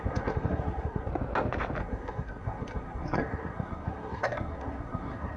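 Outdoor ambience with a steady low rumble and footsteps on a dirt path, including a string of small clicks and crunches. Two sharp clicks stand out, about one and a half and four and a half seconds in.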